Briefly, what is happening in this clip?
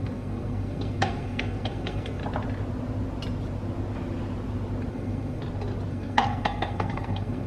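Eggs set one by one with a metal spoon into a stainless steel pot of water, with scattered light clinks of spoon and shells against the pot.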